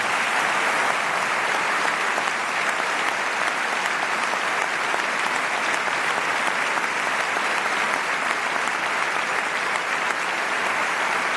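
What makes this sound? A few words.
audience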